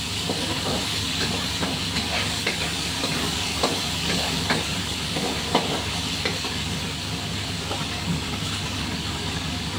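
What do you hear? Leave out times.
Sliced chorizo and diced carrots sizzling in a pan with a steady frying hiss, while a spatula stirs and scrapes against the pan in short strokes.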